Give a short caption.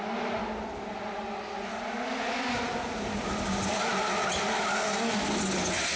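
Citroën C3 WRC rally car's 1.6-litre turbocharged four-cylinder engine driven hard, its pitch repeatedly climbing through the gears and dropping as it lifts and brakes for the corners.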